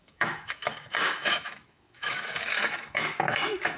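Glazed ceramic pot and tray clinking and scraping against each other as a small square potted succulent is set down into a handmade glazed ceramic tray: sharp clinks with two stretches of grating scrapes.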